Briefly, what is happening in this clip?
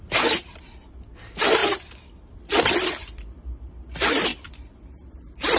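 Shiba Inu dog sneezing over and over.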